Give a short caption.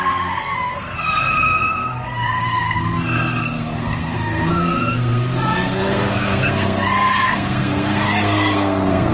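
Nissan Skyline's engine revving up and down repeatedly as the car is driven hard through a slalom, with tyres squealing through the turns.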